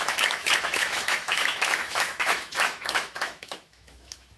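A small audience applauding; the clapping thins out and stops a little under four seconds in.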